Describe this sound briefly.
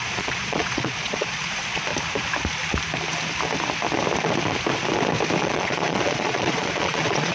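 Steady rain falling on foliage and wet ground, a dense patter of drops.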